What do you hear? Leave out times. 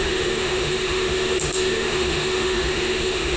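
Computer mouse clicking.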